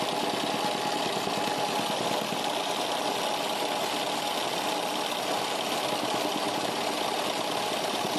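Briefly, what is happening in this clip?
Sewing machine running at speed for free-hand hoop embroidery, filling the design with satin stitches.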